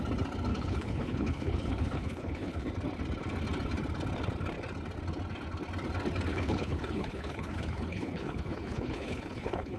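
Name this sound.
diesel locomotive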